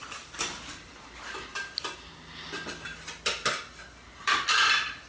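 Small clicks and scrapes of a disassembled Kindle e-reader being handled and pried apart on a plastic cutting board, with a louder scraping rustle a little before four and a half seconds in.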